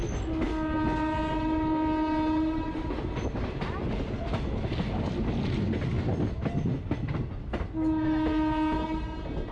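Moving passenger train rumbling and clattering over rail joints, with a train horn sounding twice: a long blast about half a second in and a shorter one near the end.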